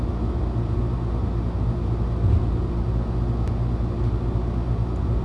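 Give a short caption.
Steady low hum.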